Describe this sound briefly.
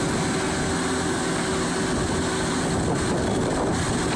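Vermeer Navigator horizontal directional drilling rig running steadily: its diesel engine and hydraulics give an even, unbroken drone with a steady whine.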